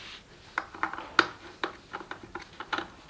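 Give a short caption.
Small plastic GoPro mount parts being handled and fitted together on a helmet mount: scattered light clicks, taps and rattles of hard plastic, with a screw being pushed through.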